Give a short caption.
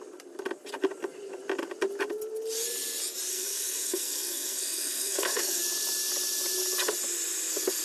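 Light clicks and rustles of hands handling the steering wheel.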